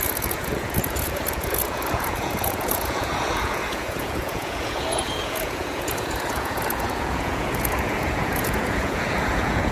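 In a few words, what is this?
wind noise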